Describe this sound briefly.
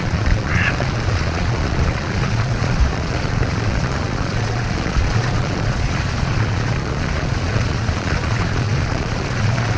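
Steady outdoor background hiss with a constant low hum.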